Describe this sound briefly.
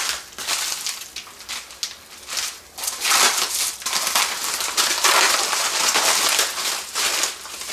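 Plastic bubble wrap crinkling and rustling as it is handled and pulled about, irregular and continuous, with a few sharper, louder crackles.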